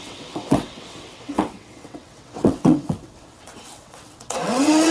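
Scattered thumps and knocks of scuffling with a large stuffed teddy bear on a carpeted floor. About four and a half seconds in, a loud buzzy pitched sound starts suddenly, rising and then sliding back down in pitch.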